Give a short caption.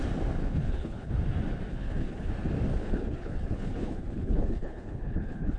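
Wind buffeting the microphone on a moving motorbike, over a steady rumble of engine and road noise from scooter traffic.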